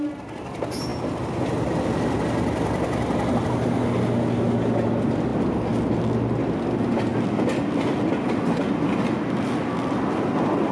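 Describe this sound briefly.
Class 37 diesel-electric locomotive's English Electric V12 engine working as it approaches hauling coaches.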